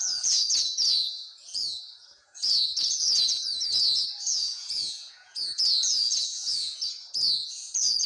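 Black-capped white-eye (pleci) singing: fast, high twittering phrases of rapid chirps, with short pauses about two seconds in and again a little past the middle.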